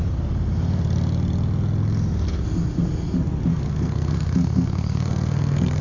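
A motor vehicle's engine running with a steady low drone, amid passing road traffic.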